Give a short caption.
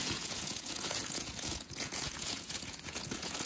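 A wrapper being torn open and crinkled.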